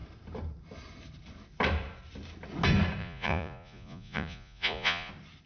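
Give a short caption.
Irregular metal clunks, knocks and scraping as hardware is worked into a snow plow mount bracket against a pickup's steel frame.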